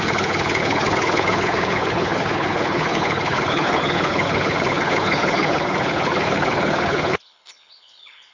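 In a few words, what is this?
tractor engine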